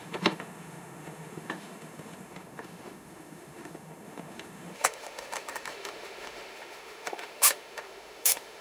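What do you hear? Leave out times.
Scattered clicks, taps and light scrapes of hand tools and metal parts being handled, irregular and unhurried.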